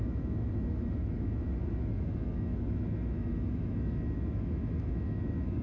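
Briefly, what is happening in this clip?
Boeing 737-800's CFM56-7B jet engines spooling up to takeoff thrust, heard from inside the cabin.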